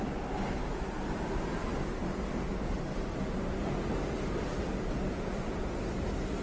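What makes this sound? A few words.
subway train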